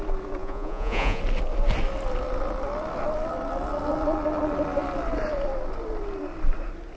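Electric dirt bike's motor whining as it rides a dirt trail, the pitch falling, climbing and falling again with speed before fading away near the end. A low wind rumble on the microphone runs underneath.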